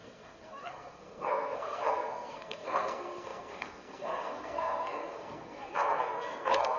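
A Chinese crested powder puff barking in short repeated bursts, about eight in all, then the sound cuts off suddenly near the end.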